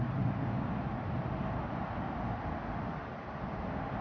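Heavy lorry's diesel engine pulling along a slip road, a steady low rumble mixed with passing traffic noise, slightly louder in the first second.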